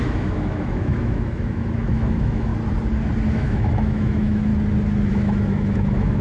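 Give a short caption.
Dodge Charger V8 engine heard from inside the cabin while driving.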